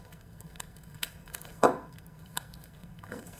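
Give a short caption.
Handling noise from a large Power Rangers Dragonzord action figure.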